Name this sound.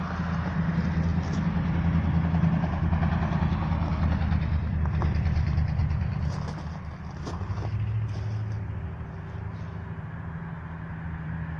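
vehicle engine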